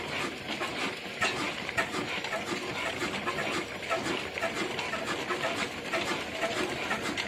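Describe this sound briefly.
Old 18 HP stationary diesel engine running steadily, a fast, even mechanical clatter with no change in pace.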